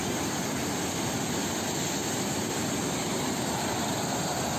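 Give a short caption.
A swollen, muddy mountain stream rushing over boulders: a steady roar of fast-flowing water.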